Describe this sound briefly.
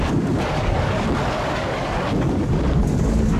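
Off-road vehicle driving over a dirt-and-gravel track: steady engine and drivetrain noise mixed with tyre rumble and wind buffeting the microphone.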